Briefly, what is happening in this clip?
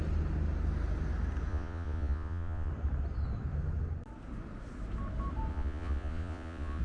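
City street traffic: a motor vehicle passes close by.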